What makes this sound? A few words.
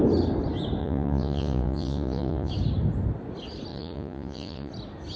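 birds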